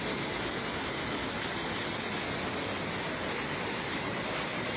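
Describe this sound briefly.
Steady rushing noise of muddy floodwater running fast down a street.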